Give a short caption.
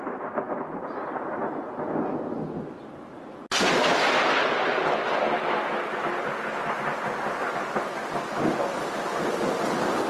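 Thunder rolling in long peals, one running into the next.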